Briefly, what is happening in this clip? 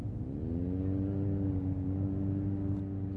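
Motor vehicle engine running at idle.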